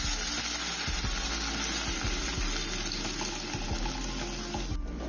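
Steady sizzling hiss from a pot on the stove, with water just added to the fried spice paste for sayur lodeh broth. The hiss cuts off abruptly a little over four and a half seconds in, leaving a quieter background.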